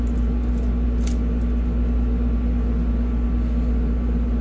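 Steady low hum of room tone, with two faint small metal ticks, one at the very start and one about a second later, as a Torx driver works the pocket-clip screws out of a folding knife.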